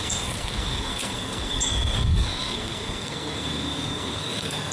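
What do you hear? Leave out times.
A cricket trilling steadily on one high, slightly wavering note, with a few short crackles, like dry leaves, scattered through it.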